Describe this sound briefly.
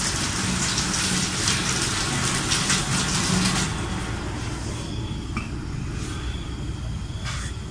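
Tap water running and splashing into a stainless steel sink as star fruit are rinsed under it, with small knocks of fruit and hands against the sink.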